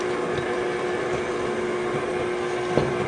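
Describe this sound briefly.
KitchenAid Ultra Power stand mixer running steadily with its dough hook, kneading bread dough in a glass bowl: a constant motor hum.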